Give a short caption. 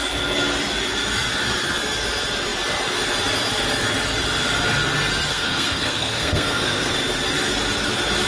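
Steady, loud machine-like noise with a constant high whine, running without a break.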